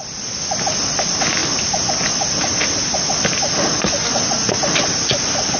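Forest insects droning steadily at a high pitch, with a short chirping call repeating about twice a second, fading in after half a second of silence. In the second half, four sharp crunching footsteps on dry leaf litter.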